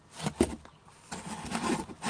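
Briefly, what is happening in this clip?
Handling noise of hands among parts in a cardboard box: rustling and scraping.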